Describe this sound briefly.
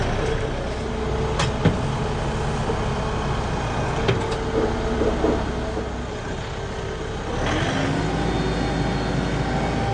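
Crickets chirping under scattered sharp clicks and knocks.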